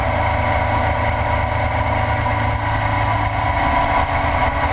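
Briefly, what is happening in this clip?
Ural sidecar motorcycle's boxer-twin engine running at road speed, with wind noise.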